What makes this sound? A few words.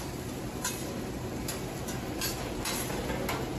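spatula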